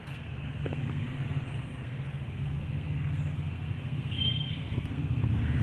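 Steady low rumble of background motor-vehicle noise, with a brief high squeal about four seconds in.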